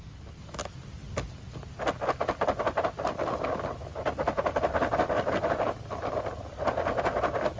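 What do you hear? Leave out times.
Popcorn rattling against the sides of a plastic tub as it is tossed with balado seasoning.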